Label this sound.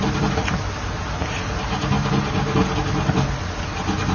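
scratchcard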